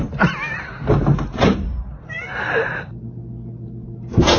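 Domestic cat meowing twice, short wavering calls, among a few sharp knocks, with a loud thump near the end.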